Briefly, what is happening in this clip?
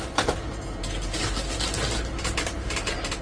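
Plastic packaging rustling.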